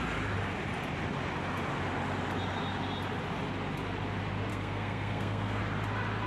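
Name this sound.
road traffic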